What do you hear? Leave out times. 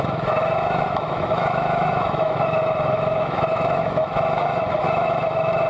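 Quarter midget's single-cylinder Honda racing engine running hard at high revs.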